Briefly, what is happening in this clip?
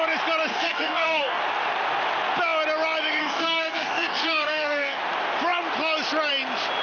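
Voices talking over a steady background of crowd noise, as in a broadcast sports clip.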